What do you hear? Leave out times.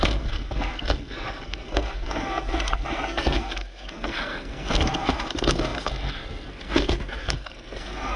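Mountain bike riding down a dirt woodland trail: tyre noise on the dirt with frequent knocks and rattles from the bike over bumps, and low wind rumble on the microphone.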